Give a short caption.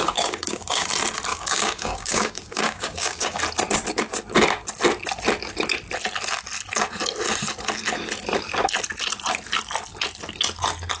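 Close-miked wet chewing and slurping of tteokbokki rice cakes and ramen noodles in thick spicy sauce: a steady run of small wet smacks and clicks from the mouth.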